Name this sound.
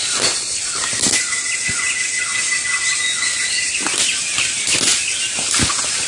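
leaf litter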